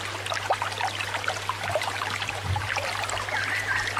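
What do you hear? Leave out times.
Aquarium aeration bubbling and trickling in the shop's tanks, a steady crackling water sound over a low steady hum, with a few faint chirps.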